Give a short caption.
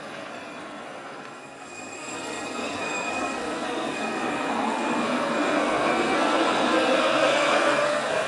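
Trams rolling through a curve with steel wheels squealing on the rails, making held high-pitched tones over the rumble.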